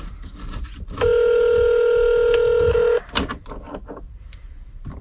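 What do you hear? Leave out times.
Telephone ringing tone heard through a phone's speaker while the call waits to be answered.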